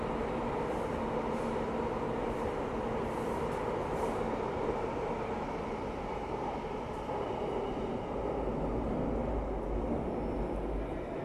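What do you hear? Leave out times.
Singapore MRT Downtown Line train running at speed, heard from inside the carriage: a steady rumble of wheels on rail with a hum from the motors.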